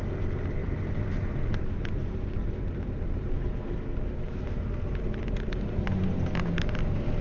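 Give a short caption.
Mercedes-Benz Citaro Facelift city bus's rear-mounted engine idling steadily while the bus stands still, with occasional clicks.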